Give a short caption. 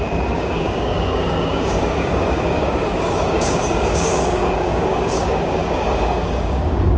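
WMATA Metrorail trains pulling out of an underground station, their traction motors whining in rising tones as they speed up over a steady rumble, with a few sharp wheel clicks over the rails.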